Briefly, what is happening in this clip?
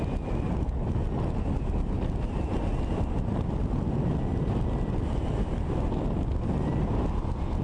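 Steady wind buffeting the camera microphone on a hang glider in flight, a dense low rushing noise.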